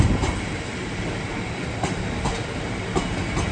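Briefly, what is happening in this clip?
A train running through the station, its wheels clicking over rail joints and points over a low rumble, with a steady high whine.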